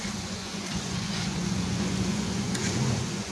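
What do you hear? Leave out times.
Hot oil sizzling with a steady hiss around dough snacks deep-frying in a kadai.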